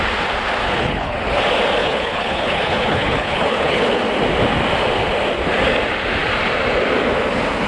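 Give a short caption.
Ski or snowboard edges scraping and carving over groomed, hard-packed snow at speed, with wind rushing over the microphone.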